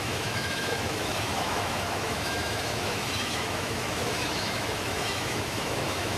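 Baader fish-processing machine and its plastic belt conveyor running, a constant mechanical noise at a steady level.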